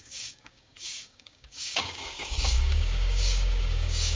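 A motor starts about two seconds in and runs on with a steady low hum. Over it, a soft swishing sound repeats a little faster than once a second.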